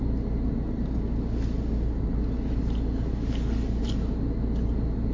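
Chewing a small crunchy cookie dipped in frosting, heard as a few soft, scattered crunches. Under it is a steady low rumble inside the car's cabin.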